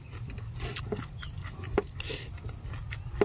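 A person chewing crispy fried rat and rice close to the microphone: irregular sharp crunches and clicks, the loudest a little past one and a half seconds in and near the end, over a steady low rumble.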